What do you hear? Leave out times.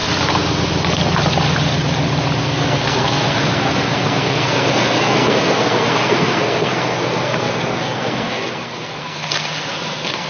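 2015 Porsche Cayenne S's 3.6-litre twin-turbo V6 running at low revs as it crawls along a muddy off-road track, with tyres splashing through mud and water.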